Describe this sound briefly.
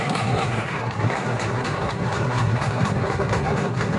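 A troupe of drummers beating barrel drums and round hand drums in a fast, unbroken rhythm.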